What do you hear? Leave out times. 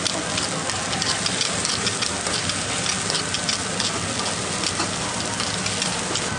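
Takoyaki sizzling in a takoyaki griddle while picks rapidly click and scrape against the pan, turning the balls.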